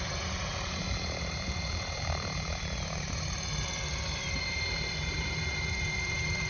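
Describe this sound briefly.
Electric XL Power 550 RC helicopter in a scale MD500 fuselage flying at a distance: a steady high whine from the motor and rotors over a low rumble.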